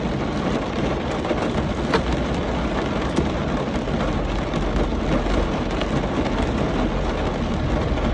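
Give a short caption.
Steady rain falling, with a few faint drips.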